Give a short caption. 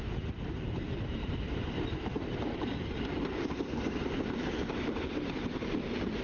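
PKP EN71 electric multiple unit pulling into a station, its running noise growing loud as it comes alongside.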